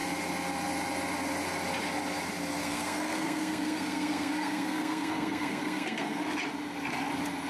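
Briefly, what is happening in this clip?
Komatsu PC200 hydraulic excavator's diesel engine running steadily under working load while the machine digs through refuse.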